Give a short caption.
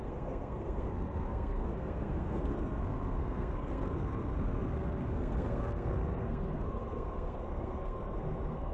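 Racing kart engine heard from on board under race load, its pitch slowly rising and falling with the throttle through corners and straights, over a heavy low rumble.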